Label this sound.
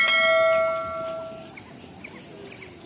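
bell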